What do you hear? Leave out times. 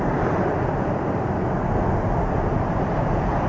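Boeing 737-300 jet taxiing.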